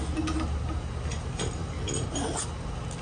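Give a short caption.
Light clicks and clinks of small metal hose fittings being handled as a sewer jetter hose is taped and fitted to a pressure washer's outlet, with a low steady rumble underneath.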